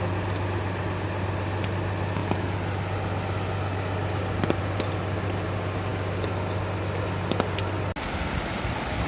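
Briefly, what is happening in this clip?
Floodwater running across a street as a steady rushing noise.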